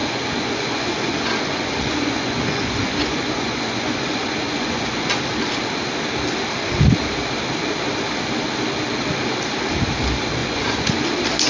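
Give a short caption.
Paper being torn by hand over a steady fan hum.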